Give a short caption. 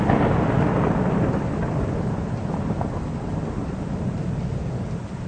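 Thunder rolling over steady rain.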